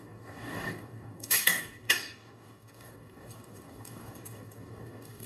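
Cutlery clattering against a dinner plate: a quick cluster of sharp clinks about one and a half seconds in and one more at about two seconds, over a faint low hum.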